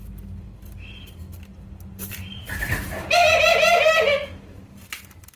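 A ringneck dove gives one loud, rolling, wavering call lasting about a second, about three and a half seconds in. Faint short high chirps and a few soft clicks come before it.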